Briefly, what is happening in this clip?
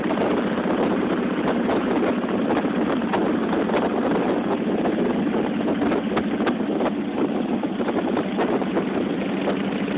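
Cruiser motorcycle engine running steadily at road speed, mixed with wind rushing over the microphone while riding.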